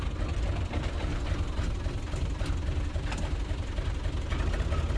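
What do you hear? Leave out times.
UTB U445 tractor's diesel engine running steadily as the tractor is driven, a low drone heard from inside its open cab.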